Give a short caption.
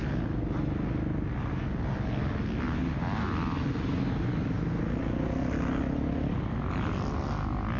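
Motocross dirt bike engine revving up and down over and over as the rider works the throttle around the track, heard from a camera mounted on the bike.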